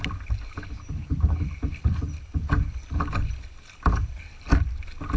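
Small waves slapping and splashing against the plastic hull of a paddleboard, close up, in an irregular run of low thuds and knocks.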